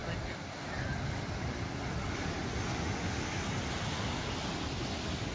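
Sea surf: waves breaking and washing in as a steady rushing noise, a little louder from about half a second in.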